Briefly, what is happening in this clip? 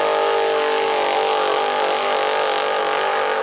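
4x4 pickup truck engine at full throttle pulling a weight-transfer sled, held at high revs with its pitch climbing gradually as the truck moves down the track.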